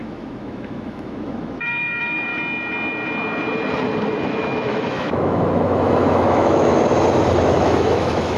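Trains passing close by, with the steady rumble and rush of rolling stock on the rails. About one and a half seconds in, a steady pitched tone of several notes joins it and stops about three seconds later. The rush then grows louder as a train goes past.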